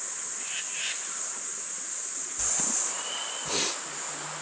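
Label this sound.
insects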